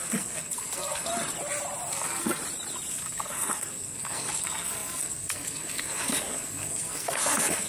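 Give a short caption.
Water splashing and dripping as a wet gill net is hauled hand over hand out of the river into a canoe.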